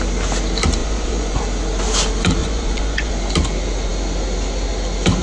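A few light, irregular clicks and taps from a small homemade magnet rig being set going, the loudest nearly two and a half seconds in.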